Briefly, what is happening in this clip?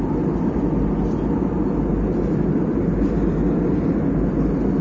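Jet airliner cabin noise in cruise flight: a steady, low rush of engine and airflow noise heard from a window seat.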